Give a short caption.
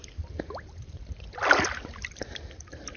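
Water lapping and small splashes from a person wading chest-deep through a ditch while working a gill net by hand.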